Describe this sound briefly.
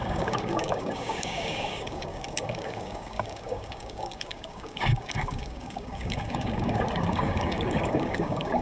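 Scuba diver's regulator breathing heard underwater through a GoPro housing.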